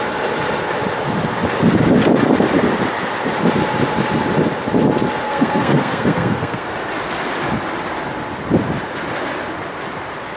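ČD class 460 electric multiple unit pulling away over pointwork, its wheels clacking over rail joints and switches in a cluster of knocks, with one more knock a little later. A steady whine fades out partway through, and the sound dies away as the train recedes.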